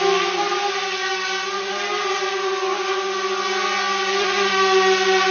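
Steady motor hum of the aircraft carrying the camera, holding one pitch with a stack of overtones and growing slightly louder over the last couple of seconds.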